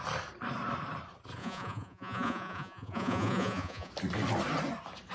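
Small dogs growling playfully while tugging on a toy, in rough bouts of about a second with short breaks between them, loudest a little past the middle.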